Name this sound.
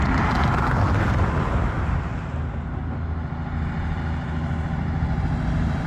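semi-truck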